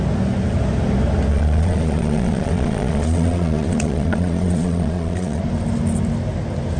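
Steady low machine hum, with a few faint light clicks around three to four seconds in.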